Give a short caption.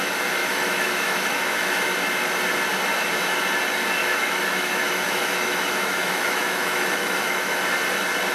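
Vertical milling machine's spindle running steadily, a whine of many steady tones, while a tap drill for a 3 mm thread is fed into an aluminium plate.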